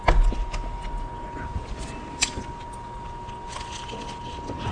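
Flaky pastry crust of a McDonald's apple pie crackling as it is broken apart and bitten, with a few sharp crunches, the loudest about halfway in, and quieter crackly bite and chewing sounds near the end.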